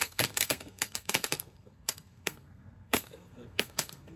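Pyro Predator 'Laser Lights' ground fountain firework throwing sparks and going off in rapid, irregular sharp cracks. The cracks thin out for about a second in the middle, then pick up again.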